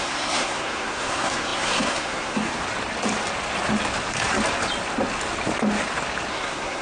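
Steady rain hiss with scattered short rustles and knocks.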